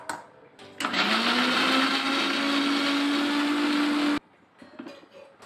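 Electric mixer grinder running in one burst of about three seconds, grinding garlic and whole spices. The motor spins up with a short rising whine, runs steadily, then cuts off suddenly. A few clicks and clatters come before it, as the jar is loaded and set on the base, and a few more after it.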